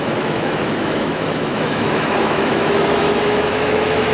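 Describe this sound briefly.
Steady engine and road noise of a moving bus.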